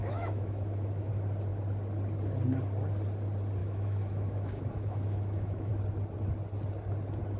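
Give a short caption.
Nylon duffle bag being handled and turned over, its fabric rustling and scraping.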